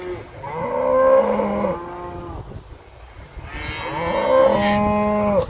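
Young cattle mooing: three drawn-out moos, each falling in pitch, a short one at the start, then longer ones about half a second in and again from about three and a half seconds in.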